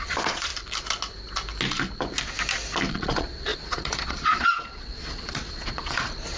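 Irregular light clicks and knocks of hard plastic as a small robot vacuum cleaner's dust bin and cover are handled on a wooden table.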